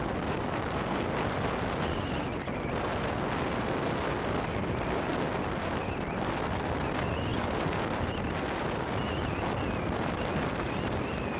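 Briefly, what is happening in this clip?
Heavy wind buffeting on the microphone with road rush from a Niu M Plus Sport electric scooter riding at about 40 km/h.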